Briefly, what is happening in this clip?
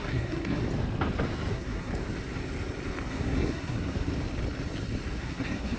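Mountain bike ridden over a dry dirt singletrack, heard from a chest-mounted camera: a steady rumbling rattle of tyres, chain and frame over the ground, mixed with wind on the microphone.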